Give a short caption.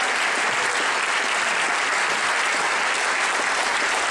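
A hall audience applauding: dense, steady clapping that keeps an even level throughout.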